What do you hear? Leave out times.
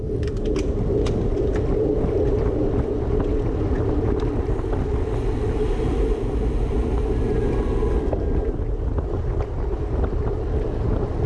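Wind buffeting a rider-mounted camera's microphone as a racing bicycle gets up to speed: a loud, steady low rush.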